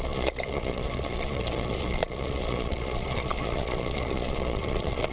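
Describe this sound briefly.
Wind rushing over a handlebar-mounted camera's microphone while a Ritchey Breakaway cyclocross bike rolls along, with tyre noise and small rattles from the bike and mount as it rides from pavement onto a snow-covered trail.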